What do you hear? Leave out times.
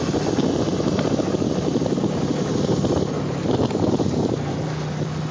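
Honda ATV engine running under way, its pitch rising and falling several times as the throttle opens and closes.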